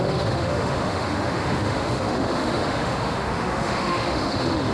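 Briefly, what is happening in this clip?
Small birds chirping repeatedly in short, wavering high calls over a steady low background hum.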